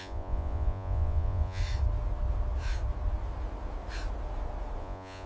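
A woman's heavy, gasping breaths, five of them about a second apart, over a steady low rumble.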